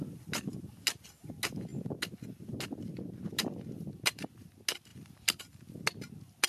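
Steel digging bar being driven again and again into dry, stony soil: sharp strikes about twice a second, with the low crunch of dirt and stones under them.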